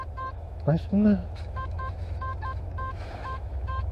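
Nokta Makro Simplex+ metal detector giving about a dozen short beeps of the same pitch as the coil sweeps back and forth over a buried metal target, with a brief voice exclamation about a second in.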